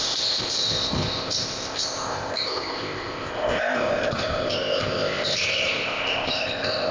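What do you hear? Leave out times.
A basketball being dribbled on a hardwood gym floor, with repeated short bounces and brief high-pitched sneaker squeaks as players cut and drive.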